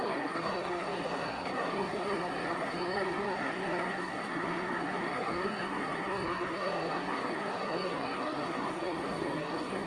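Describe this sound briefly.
Sanitaire SC679J commercial upright vacuum cleaner running steadily over carpet, its motor giving a high whine as it picks up clumps of lint and debris.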